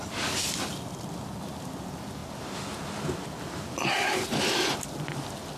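A man's forceful, strained exhale about three and a half seconds in, with a second shorter one just after, as he strains on a torque wrench while lying under a car.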